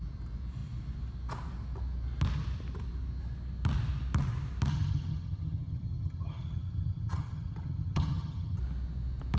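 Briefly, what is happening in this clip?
Basketball bouncing on a hardwood gym floor, irregularly spaced.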